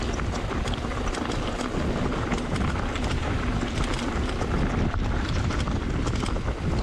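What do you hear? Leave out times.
Mountain bike ridden down a dirt trail: wind buffeting the microphone, tyres rolling over the ground, and the bike clattering and knocking over bumps.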